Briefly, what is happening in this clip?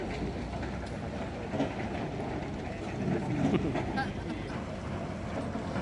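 Steady rumbling outdoor noise over an earthworks site, from wind on the microphone and distant heavy machinery.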